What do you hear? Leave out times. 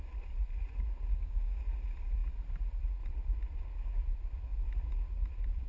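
Wind buffeting the microphone in a low, steady rumble as a snowboard slides downhill, with the hiss of the board's edge scraping over packed snow.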